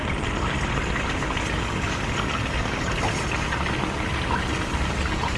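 Water from a garden hose running steadily into a downspout's PVC drain pipe, over a steady low rumble.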